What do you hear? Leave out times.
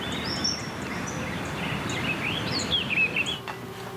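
Birds chirping outdoors: several short, separate calls, some sliding up and down in pitch, over a steady background hiss of outdoor ambience.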